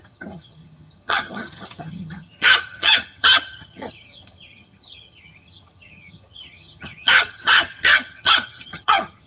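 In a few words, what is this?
dog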